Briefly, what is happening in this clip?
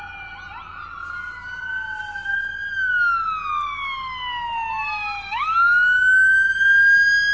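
Several police car sirens wailing at once, each rising and falling in slow sweeps out of step with the others.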